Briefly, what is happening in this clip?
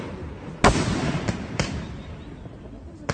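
Aerial firework shells bursting overhead.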